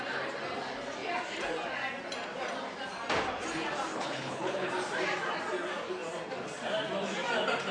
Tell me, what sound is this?
Soundscapes > Urban
Prague Restaurant - Pivovar U Medvídků
Prague, Pivovar, people, ambience, crowd, plates, czech, Medvidku, Restaurant